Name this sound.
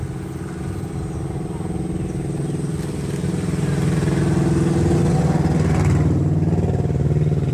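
engine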